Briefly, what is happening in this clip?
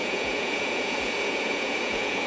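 Robot vacuum running at maximum suction, picked up from about half a metre above: a steady whir with a high whine, from the Roborock S8 Pro Ultra, which sounds a bit noisier.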